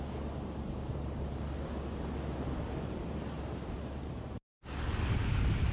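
Ocean surf with wind buffeting the microphone, a steady rumbling wash. Just before four and a half seconds in it cuts out briefly, then comes back as louder, closer surf washing over shoreline rock.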